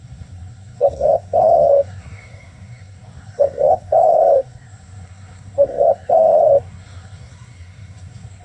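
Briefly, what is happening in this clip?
Spotted dove (tekukur) cooing.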